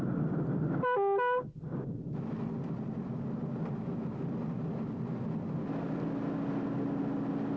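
Two short horn blasts from a boat, the second louder, then the boat's engine running steadily with a low hum.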